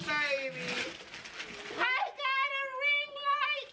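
Wrapping paper being torn off a present, then a long, high-pitched excited squeal held for nearly two seconds.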